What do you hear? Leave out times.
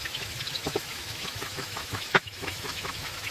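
A kitchen knife chopping tomato on a plastic cutting board: irregular taps.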